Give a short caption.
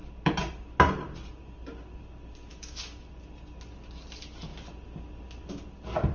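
A kitchen knife knocking on a wooden cutting board in scattered, irregular strikes, some in quick pairs, as garlic cloves are cut up.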